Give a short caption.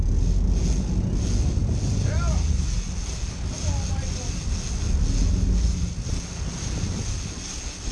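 Wind buffeting the microphone over the steady low rumble of a sportfishing boat's engines under way.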